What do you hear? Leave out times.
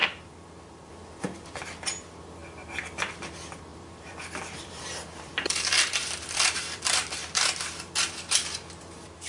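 Kitchen food-prep sounds: scattered clicks and knocks of utensils.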